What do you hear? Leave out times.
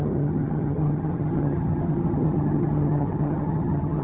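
Metro train running, heard from inside the car: a steady low rumble with a faint steady whine above it.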